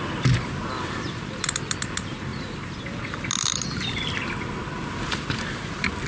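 Carp rod and reel being handled on a rod pod: a sharp knock about half a second in, a quick run of clicks from the reel about two seconds in, then a short rasp.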